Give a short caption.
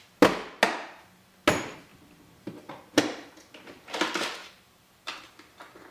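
A series of separate knocks and clunks as things are set down on a wooden workbench: a clear plastic storage box, a cordless drill and a small die-cast toy car.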